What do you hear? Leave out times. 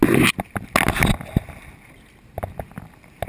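Paddle strokes splashing in the water beside an inflatable Zodiac boat, with scattered knocks and clicks of paddles and gear against the boat.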